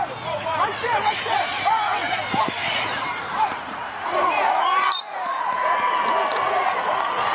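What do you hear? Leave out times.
Voices of players and spectators shouting and calling over one another at a football game, with scattered clapping and cheering.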